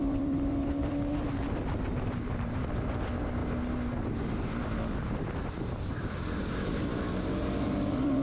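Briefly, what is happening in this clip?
Motorcycle engine under way, its pitch climbing through each gear and dropping back at the shifts, with wind rushing over the microphone.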